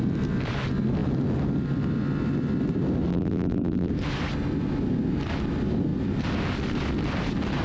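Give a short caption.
Sport motorcycle running at speed, its engine note shifting in pitch now and then under heavy wind rushing over the microphone.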